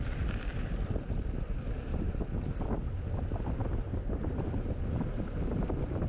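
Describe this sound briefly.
Wind buffeting the microphone over the rumble of mountain-bike tyres on a gravel dirt road, with many small knocks and rattles as the bike rides over bumps.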